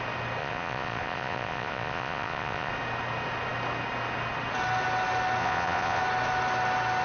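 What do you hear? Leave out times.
Engine lathe taking a power-fed cut in 6061 aluminium with a high-speed-steel tool.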